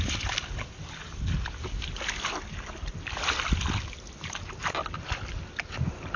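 Bare feet splashing through shallow muddy water: a run of irregular splashes and sloshes, with water sloshing as hands work in the pool near the end.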